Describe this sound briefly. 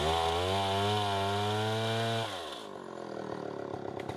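Large two-stroke chainsaw sawing through a thick tree trunk under heavy load.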